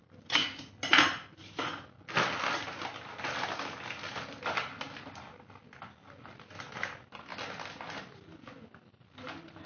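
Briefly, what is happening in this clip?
Kitchen handling sounds.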